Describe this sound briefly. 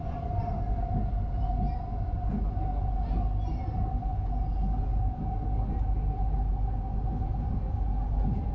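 Interior of a Singapore MRT train in motion: a steady low rumble of wheels on the track under an electric traction motor whine that rises slowly in pitch as the train picks up speed, with a few brief clicks.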